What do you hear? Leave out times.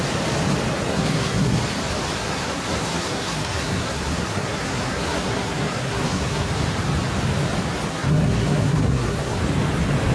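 Steady rain with rolling thunder.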